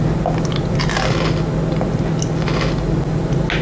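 A person quietly chewing a bite of a soft chocolate-glazed wafer bar with caramel, peanuts and raisins, with faint crackly mouth sounds and one short sharp click near the end, over a steady low hum.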